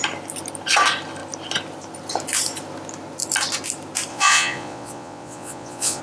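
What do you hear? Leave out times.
Kitchen scissors snipping through the thin shell of mantis shrimp, giving irregular small crunches and cracks, with a few clicks as the shell is pulled away.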